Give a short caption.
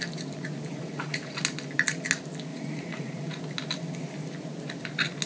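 Papillon dog working a Nina Ottosson Dog Tornado plastic puzzle feeder, nudging the stacked layers and crunching kibble: scattered small clicks and crunches at irregular intervals.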